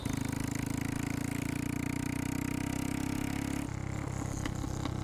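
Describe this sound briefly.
Royal Enfield Bullet 350's single-cylinder engine running under way through a Kawasaki ZX-10R exhaust, a loud steady thump.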